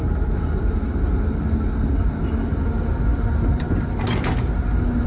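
Seaton Tramway electric tram running along its track, heard from the open upper deck: a steady low rumble of wheels on rail with a faint steady hum. A brief higher hiss with a few clicks comes about four seconds in.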